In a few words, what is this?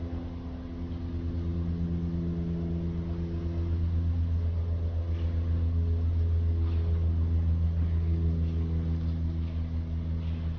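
motor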